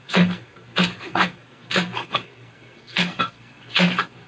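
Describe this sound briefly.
Broad cleaver-style kitchen knife chopping spring onions on a cutting board.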